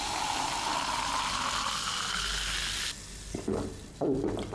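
Pepsi poured into a glass mug and fizzing with a steady hiss, which cuts off about three seconds in. It is followed by a few short gulps as the cola is drunk.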